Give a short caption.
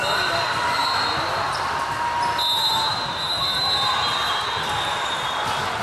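Volleyball gym ambience between rallies: a steady hubbub of players' and spectators' voices, with a ball being bounced on the hardwood court and a few short high squeaks.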